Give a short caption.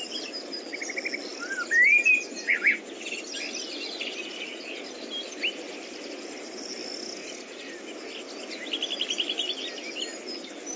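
Birds chirping and calling, with two short bursts of rapid trilling, over a steady faint hiss.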